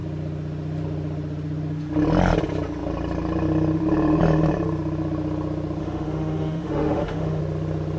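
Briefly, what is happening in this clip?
Another motorcycle passes.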